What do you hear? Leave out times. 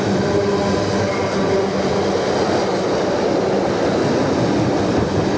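Freight train of loaded container flat wagons rolling past at speed, a steady rumble and rattle of wheels on the rails.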